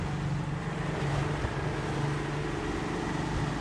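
A boat's engine running steadily at trolling speed, with water rushing past the hull and wind on the microphone. The boat is kept moving while a hooked fish is fought.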